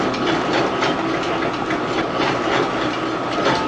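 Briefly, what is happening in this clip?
Old noodle-making machine running, its rollers pressing dough into sheets, with a steady rapid mechanical clatter and a constant high whine.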